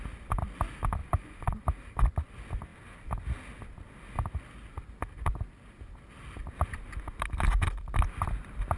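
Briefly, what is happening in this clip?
A horse's hoofbeats on grass turf, heard from the saddle: a steady rhythm of low thuds.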